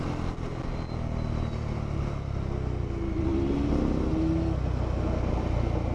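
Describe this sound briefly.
Motorcycle engine heard from the rider's own bike, revving up and easing off again and again as it pulls away and shifts gears in slow city traffic, over a constant low rumble.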